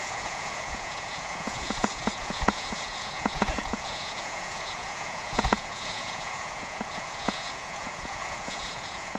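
Bicycle being ridden over rough off-road ground: a steady rushing hiss with irregular sharp clicks and knocks as the bike jolts and rattles, thickest in the middle.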